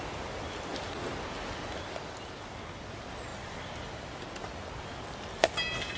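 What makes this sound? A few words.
knocks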